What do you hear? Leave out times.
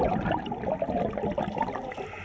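Scuba breathing through a regulator underwater. Rushing, bubbling exhalations alternate with three shorter inhalations that hiss with a steady high whistle.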